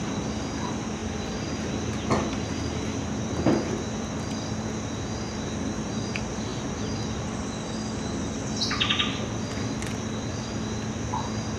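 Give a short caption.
Steady chorus of insects with a short high chirp repeating at an even pace. A few brief bird calls cut in.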